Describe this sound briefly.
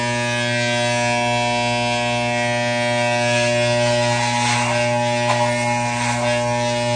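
Corded electric hair clippers: a few handling clicks.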